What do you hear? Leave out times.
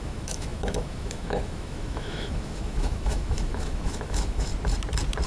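Small hex screwdriver driving tiny screws into a gimbal's sensor board mount.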